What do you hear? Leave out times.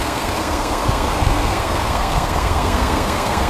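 Steady rush of water trickling through a beaver dam, over a low rumble.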